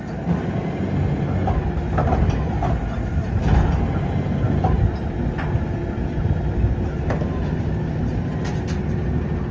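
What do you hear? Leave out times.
Front-loader garbage truck's diesel engine running steadily while its hydraulic arms raise a carry can overhead to dump it and lower it again. Scattered sharp metal clanks and bangs from the can and hopper are the loudest sounds.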